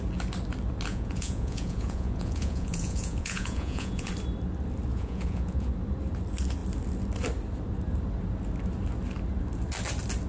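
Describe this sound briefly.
Takeaway biryani packaging being opened.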